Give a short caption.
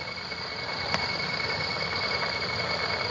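Insects trilling steadily at two high pitches.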